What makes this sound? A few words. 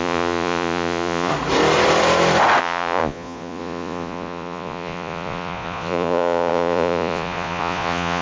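car engine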